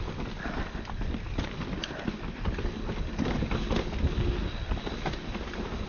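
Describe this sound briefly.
Mountain bike riding downhill over a rocky trail: tyres rolling over stones, with frequent sharp knocks and rattles from the bike over a steady low rumble.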